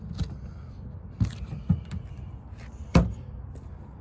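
Clicks and knocks from a travel trailer's exterior storage compartment door as it is unlatched and lifted open. There are four sharp ones, and the loudest comes about three seconds in, over a steady low rumble.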